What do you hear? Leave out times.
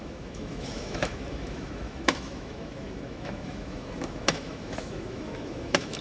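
Plastic chess pieces being set down on the board and chess clock buttons being pressed during a blitz game.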